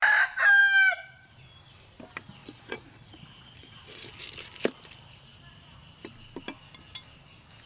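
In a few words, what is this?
rooster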